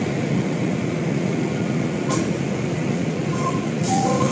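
Automatic tunnel car wash running, heard from inside the car: a steady wash of water and machinery noise as the foam applicator and cloth strips work over the vehicle. A sharp slap comes about two seconds in and a burst of spray hiss near the end, while a simple tune of single notes starts up.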